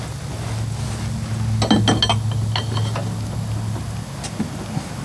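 A few faint, light clicks and clinks from hands working parts in a pickup's front wheel well: a quick cluster about one and a half seconds in, then one more.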